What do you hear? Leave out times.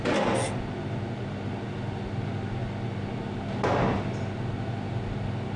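A steady low electrical hum, broken by a handful of short knocks and clatters.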